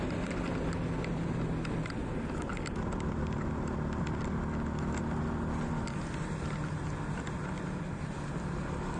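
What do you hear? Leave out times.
Motorcycle engine running on the road with wind and road noise, its note shifting up and down in steps as speed changes.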